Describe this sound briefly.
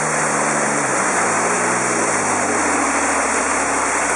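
Jeep Wrangler's engine revving as it pushes through a deep mud hole.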